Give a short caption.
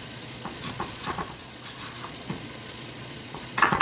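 Chicken pieces sizzling steadily in a pot.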